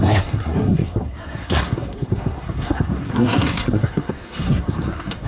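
Cavalier King Charles spaniel puppies running around on carpet, with quick, irregular soft thumps of their paws and a few sharper clicks.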